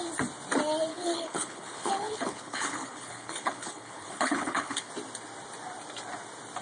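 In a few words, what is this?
footsteps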